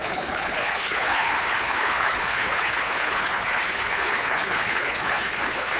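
Audience applause, swelling over the first second and then holding steady.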